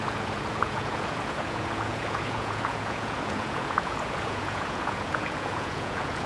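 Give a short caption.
Steady outdoor background hiss sprinkled with many faint ticks.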